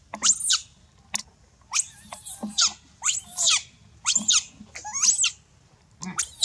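Baby macaque screaming in distress while an adult macaque grabs and drags it by the tail: a string of short, high-pitched squeals, roughly one a second, each arching or falling in pitch.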